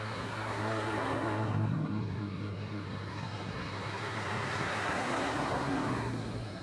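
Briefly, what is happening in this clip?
Motorcycle and car engines running at low speed, with several vehicles passing one after another, each swelling and fading.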